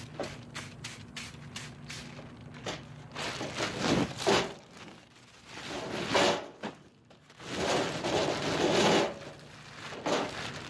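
Clear plastic bags full of golf balls being handled and gathered: a quick run of crackles at first, then repeated loud bursts of plastic crinkling and rustling.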